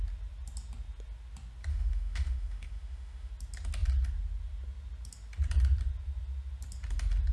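Computer keyboard keystrokes and mouse clicks, a scatter of short irregular clicks, over a low rumble that comes and goes.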